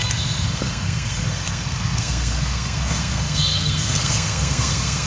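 A steady low rumble, with two brief high chirps, one at the start and one about three and a half seconds in.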